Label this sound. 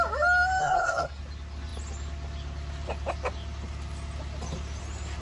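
chicken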